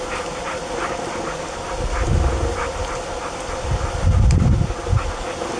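Wind buffeting the microphone in low gusts, loudest about four and a half seconds in, over a steady faint hum and short soft rustles as a husky pushes through long moorland grass.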